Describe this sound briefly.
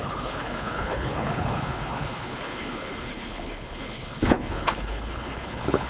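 Diesel wheel loader working with a snowplow.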